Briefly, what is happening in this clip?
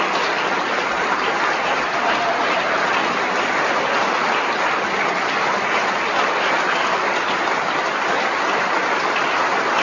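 Audience applauding steadily, with no break.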